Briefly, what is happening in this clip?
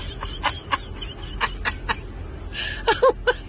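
Stifled laughter from inside the car.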